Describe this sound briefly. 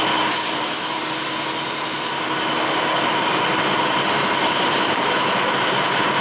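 V-fold hand towel production machinery running: a steady mechanical clatter with a constant whine.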